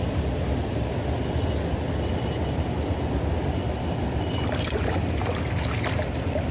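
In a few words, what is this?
fish splash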